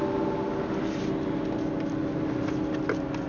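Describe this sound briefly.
Four-cylinder car engine with a CVT transmission droning steadily, heard from inside the cabin while driving, over tyre and road noise.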